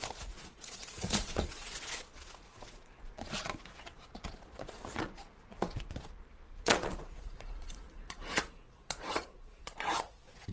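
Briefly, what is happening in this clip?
Plastic wrapping of a 2017 Panini Absolute football card box and its packs being torn open and crinkled by hand: a steady run of irregular crackles and rips.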